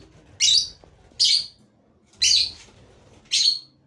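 Lovebird calling: five loud, short, high-pitched calls, roughly one a second.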